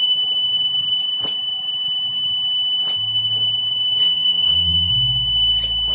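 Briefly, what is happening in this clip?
Electric guitar feedback ringing as one steady high whine over low, sustained bass notes.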